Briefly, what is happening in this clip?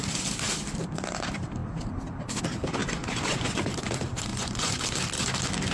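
Clear plastic packaging bags crinkling and rustling in the hands during unpacking, with irregular sharp crackles.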